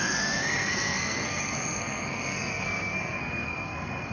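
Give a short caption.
Brushless Traxxas Rustler RC car accelerating.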